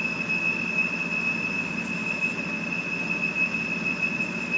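2007 BMW 328i's inline-six idling with a steady, high-pitched whistle like a teapot, and a faint short squeak twice. The owner has been told it could be a vacuum leak and that it might be the crankcase vent valve.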